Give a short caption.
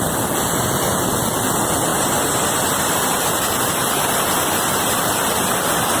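Large band saw running and cutting lengthwise through a thick wooden plank: a loud, steady sawing noise.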